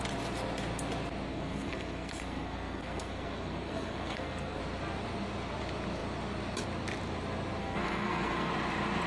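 Metal tongs clicking now and then against plastic takeout containers over a steady kitchen hum. About seven and a half seconds in, a louder, steady pouring sound starts: liquid poured from a brass kettle into small porcelain cups.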